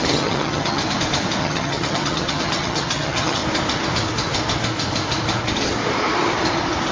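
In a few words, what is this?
motorcycle engine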